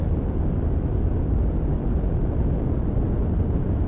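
Steady low rumble of a car driving along a road, tyre and engine noise heard from inside the cabin.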